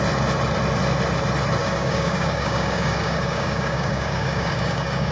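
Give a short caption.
Farm tractor's diesel engine running steadily under load as it pulls a rear-mounted soil implement, slowly fading as the tractor moves away.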